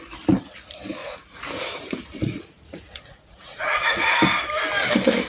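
Soft, scattered thumps of a heavy bread dough being beaten in a tub. About three and a half seconds in, a chicken calls for about a second and a half in the background.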